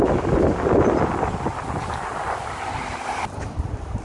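Wind buffeting the microphone, an uneven low rumble with faint street noise under it, easing off and then dropping away suddenly near the end.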